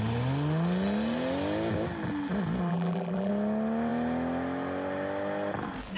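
Ford van's diesel engine pulling hard at full throttle, its pitch climbing, dropping briefly at a gear change about two seconds in, then climbing again more slowly through the next gear. It cuts off suddenly near the end.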